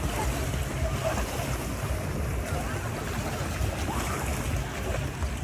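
Wind buffeting the microphone over small waves lapping at the shore, a steady rumble and wash with faint distant voices.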